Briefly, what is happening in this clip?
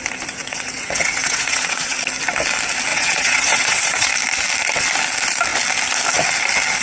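Shredded cabbage and scallions sizzling in hot olive oil in a pot as they are stirred with a wooden spoon.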